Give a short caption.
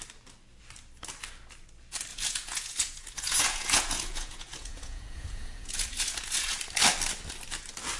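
Baseball trading cards and their foil pack wrappers being handled.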